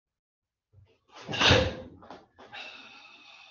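A karateka's forceful breathing as he performs techniques: a hissing exhale fades out early, a sharp loud burst of breath comes about a second in, and another long hissing exhale runs near the end.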